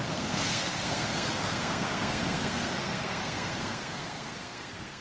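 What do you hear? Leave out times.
Ocean surf breaking and washing up a sandy beach, swelling and easing in three long surges.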